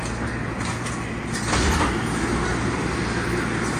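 Steady low hum inside a MARTA Hitachi CQ311 rapid-transit car standing at a station platform, with one loud, sharp thump a little under two seconds in.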